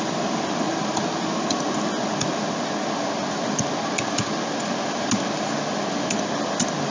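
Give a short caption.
Computer keyboard keystrokes: single sharp clicks at an uneven pace, about a dozen, over a steady background hiss.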